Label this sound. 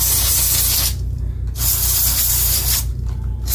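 aerosol spray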